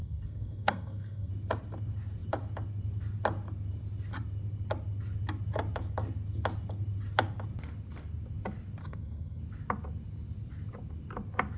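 Irregular clicks and taps of a hand screwdriver turning screws through a TV stand leg into the back of a flat-screen TV, with the tool and parts knocking now and then. A steady low hum runs underneath.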